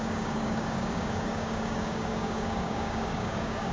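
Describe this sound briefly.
New Holland CR combine harvester with a MacDon header running while harvesting beans: a steady engine and threshing drone with a low hum.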